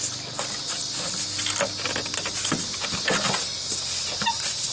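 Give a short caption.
Scattered clicks and knocks of a hose clamp and hoses being worked loose and the 2002 Saturn SL2's plastic coolant reservoir being handled and lifted. Under them runs a steady high chorus of crickets.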